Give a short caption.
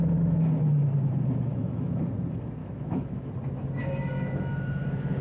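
EMD SW1200 switcher's 12-cylinder two-stroke diesel running as the locomotive passes close by.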